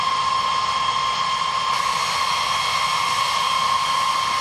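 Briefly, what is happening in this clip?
B-52H Stratofortress's TF33 turbofan jet engines running at idle on the ground: a steady, high whine over a rushing hiss.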